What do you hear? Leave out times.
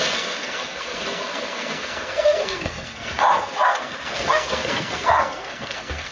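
River water splashing and sloshing.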